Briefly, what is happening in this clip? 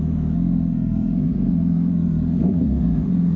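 2005 Yamaha YZF-R1's inline-four engine through straight pipes, running loud at a steady high cruise.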